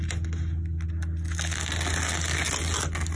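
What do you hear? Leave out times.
Protective tape being peeled off the edges of a new tractor's mesh grille, tearing away in several spells with pauses between.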